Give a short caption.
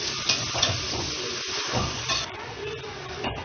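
A spatula stirring and scraping mashed potato and onion around a metal kadai over a steady frying sizzle, as the potatoes are mixed into the onion base.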